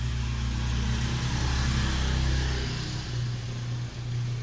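A motor vehicle's engine running, swelling louder over the first two and a half seconds and then easing off, over a steady low hum.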